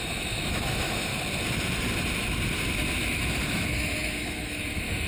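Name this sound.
wind noise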